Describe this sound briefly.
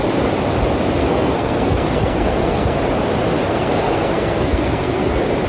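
Fast, shallow mountain river rushing over stones and gravel.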